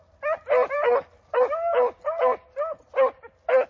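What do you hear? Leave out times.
Rabbit hounds baying on a trail, in rapid runs of short, pitched barks that at times overlap.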